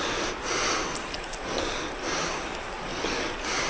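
A man breathing quickly and audibly close to the microphone, a breath a little more often than once a second.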